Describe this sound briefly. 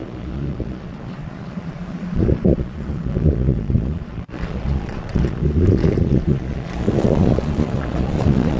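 Wind buffeting the microphone.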